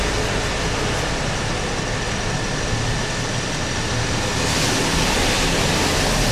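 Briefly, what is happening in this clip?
Steady background hiss with a low hum and a faint steady high-pitched tone.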